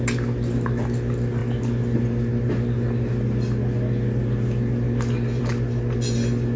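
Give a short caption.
Close-up eating sounds: chewing and sucking soft, saucy pork and rice off the fingers, with many short wet clicks and lip smacks, over a steady low hum.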